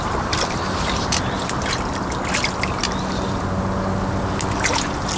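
Light water sloshing with small sharp splashes as a hooked wels catfish is played at the surface. A faint low steady hum lies underneath.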